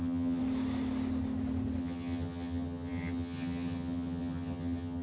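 Steady low hum with one constant tone, unchanging throughout, with faint light rustling around the middle.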